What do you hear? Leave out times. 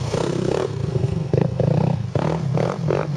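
Dirt bike engine running loud and close, pulling uphill under steady throttle.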